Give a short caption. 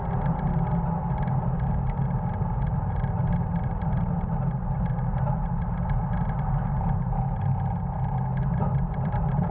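1950 Dodge pickup race truck at speed on track: its engine running steadily under load, mixed with wind and road noise and a fine rattle.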